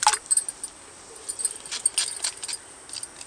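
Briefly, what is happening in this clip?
A small knife scraping the skins off Chinese potatoes (koorkka), with the tubers clicking against each other in a wicker basket: a run of short, light scrapes and clicks.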